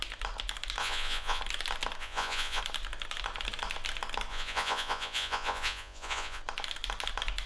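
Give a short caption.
Fast typing on a Basketweave Arisu split-layout mechanical keyboard with an FR4 plate, lubed and filmed SP-Star Dark Magic Girl switches and GMK keycaps: a dense, steady stream of key clacks.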